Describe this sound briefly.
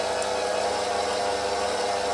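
Electric tilt-head stand mixer beating softened butter and icing sugar in a steel bowl.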